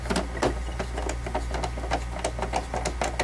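Hand screwdriver driving a screw into the plastic case of a UPS: a run of irregular light clicks and ticks, over a steady low hum.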